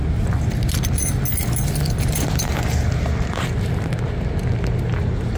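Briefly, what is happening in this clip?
Footsteps of a person walking on an asphalt path, with scattered light clicks over a steady low rumble.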